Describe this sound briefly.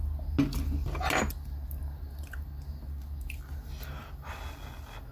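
Close-up eating sounds.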